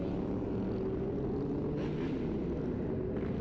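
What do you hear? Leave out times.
Sportbike engine running at highway speed under a steady rush of wind.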